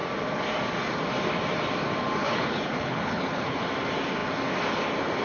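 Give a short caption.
Rolls-Royce Trent XWB turbofans of a taxiing Airbus A350-900, running at low taxi power: a steady rush with faint whining tones drifting in and out.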